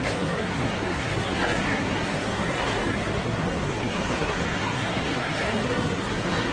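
Container freight wagons rolling past on the rails: a steady rumble of steel wheels on track, with a few faint sharp clicks from the wheels passing over the rail joints.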